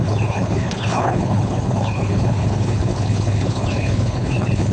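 Cessna 206's piston engine and propeller running at a steady low drone as the plane taxis. A bird calls over it, a short falling whistle repeated about five times, and there is a single click about half a second in.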